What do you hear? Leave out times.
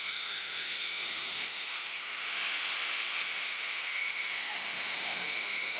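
Angle grinder with a cut-off disc cutting through steel sheet metal, the fender lip of a Jeep Wrangler.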